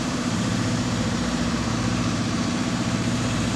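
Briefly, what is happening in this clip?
Steady low drone of heavy engines idling: parked buses and generators running, with a slow pulsing beat in the low hum.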